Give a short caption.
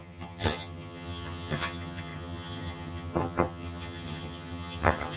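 Spoon and utensils clinking and knocking against a strainer and pot while blended chile sauce is poured and strained into the pot, with liquid sounds. The clinks come irregularly, a dozen or so, over a steady low hum.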